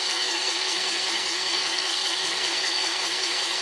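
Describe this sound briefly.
Powered grease gun running steadily as it pumps grease into a fitting on a truck's drive shaft, its pump making a fast, even pulsing.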